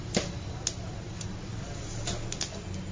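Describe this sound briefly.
A small pool of oil heating in an aluminium kadai, crackling with irregular sharp pops over a steady low hum, as the oil gets hot for a tempering.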